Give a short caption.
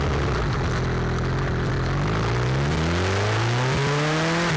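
Honda CB1000R inline-four engine under way, mixed with heavy wind and road noise. The revs fall.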